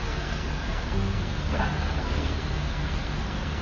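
Steady low room hum and background noise, with no distinct event.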